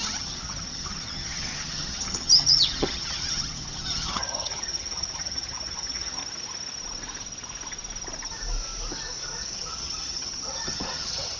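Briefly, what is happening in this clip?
Countryside ambience.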